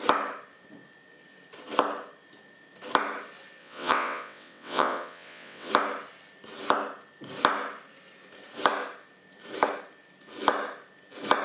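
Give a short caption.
Kitchen knife chopping food on a wooden cutting board.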